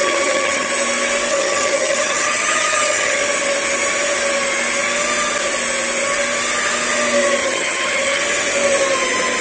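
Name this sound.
rotary polisher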